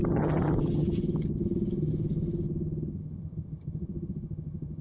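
Slow road traffic heard from inside a car: engines of nearby motorcycles and vehicles run with a steady hum. A louder engine swells up at the start, peaks about a second in, and fades over the next two seconds.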